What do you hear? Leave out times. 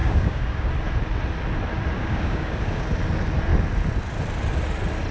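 Wind buffeting the microphone and the steady rolling noise of mountain bike tyres on a concrete path while riding.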